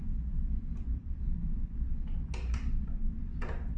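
A few short clicks and scrapes of a screwdriver being picked up off a wooden table and fitted to a small battery-cover screw on a door lock handle, over a steady low hum.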